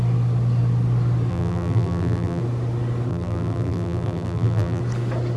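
A steady low hum of indoor room tone, with a faint knock or two near the end.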